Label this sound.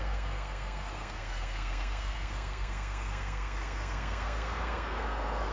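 motor grader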